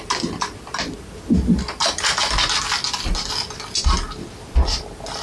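Irregular clicks, taps and scratchy rubbing of hands handling things close to the microphone, with a few soft thumps.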